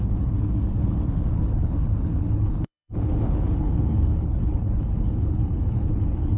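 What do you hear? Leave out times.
Steady low road and engine rumble heard from inside a Renault Captur's cabin while cruising at highway speed.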